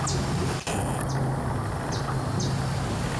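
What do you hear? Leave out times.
Outdoor ambience: a series of short, high-pitched chirps at irregular intervals over a steady low hum and background hiss.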